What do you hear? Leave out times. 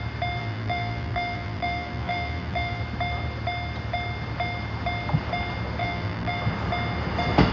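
Railway crossing warning bell ringing in a steady, rapid ding-ding pattern.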